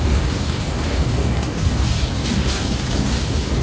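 First Coast Railroad freight train's boxcars rolling past: a steady low rumble, with brighter clatter from about one and a half to three and a half seconds in.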